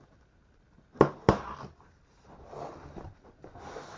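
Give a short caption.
Cardboard shipping box being handled on a wooden table.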